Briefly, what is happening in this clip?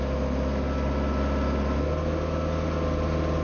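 Branson 4520 tractor's diesel engine running steadily while working a box blade.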